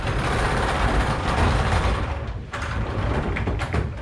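Small casters on a heavy MDF workbench cabinet rolling and rumbling as it is pushed over an anti-slip diamond-plate vinyl floor. The floor's texture makes the casters roll poorly. The rumble pauses briefly a little over halfway, then resumes with a few knocks.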